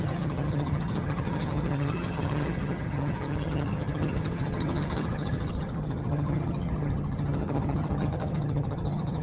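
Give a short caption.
Steep-slope monorail car running steadily along its rail, a loud continuous mechanical rumble.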